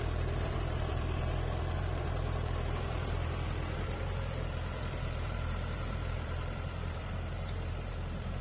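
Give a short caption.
Mahindra 555 DI tractor's diesel engine running steadily under load as it pulls a rotavator through wet paddy mud.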